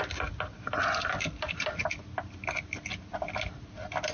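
Metal chain of a chain-type oil filter wrench clinking and rattling against the oil filter as it is worked around the filter, in many irregular sharp clicks with a few short scrapes.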